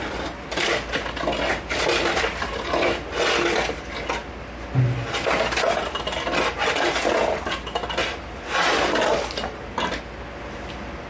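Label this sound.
clatter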